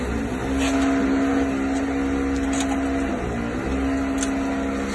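A steady machine hum that drops out briefly after about three seconds, then resumes. Over it come a few faint metallic clicks of pliers twisting steel tie wire around rebar.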